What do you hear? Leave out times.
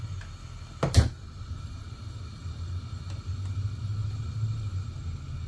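Gas hob burner running on a low blue flame, a steady low hum.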